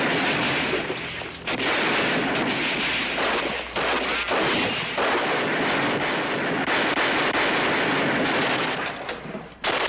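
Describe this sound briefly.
Heavy, near-continuous gunfire from a war-drama soundtrack, many shots overlapping, broken by a few brief lulls.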